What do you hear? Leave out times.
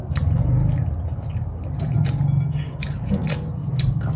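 A child biting and chewing crunchy fried dumplings.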